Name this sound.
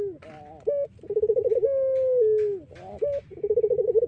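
dove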